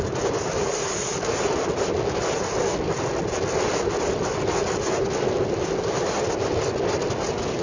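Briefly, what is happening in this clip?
Motorcycle riding at a steady cruising speed on a highway: a constant engine drone under an even rush of wind and road noise.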